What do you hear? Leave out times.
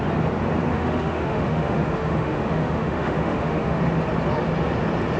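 Steady low rumble of distant road traffic on elevated freeways.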